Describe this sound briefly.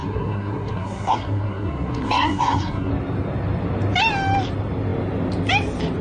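Domestic cat meowing repeatedly.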